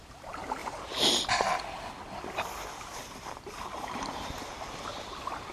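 A person wading through a shallow river in rubber boots, the water sloshing and splashing unevenly with each step, loudest about a second in.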